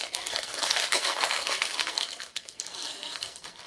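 Thin clear plastic packaging bag crinkling and rustling as it is opened and handled, a steady crackle of small clicks while gold chain necklaces are taken out of it.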